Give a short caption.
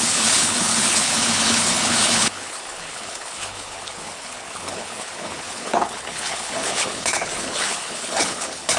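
Chopped bell pepper, onion and pineapple sizzling hard as they fry and are stirred in a pan.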